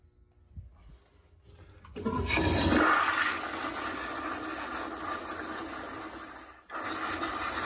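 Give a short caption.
A 2000s American Standard Madera flushometer toilet flushing.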